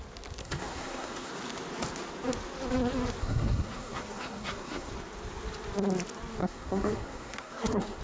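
Honey bees buzzing over an open hive, with single bees flying close past in short buzzes. A few sharp clicks and knocks of a metal hive tool against the wooden frames, the loudest in the last couple of seconds.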